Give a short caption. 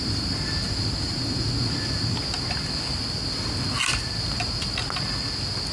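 Steady high-pitched insect drone, like crickets, with a few sharp wooden knocks and clicks as sticks of a stake-and-log trap are handled.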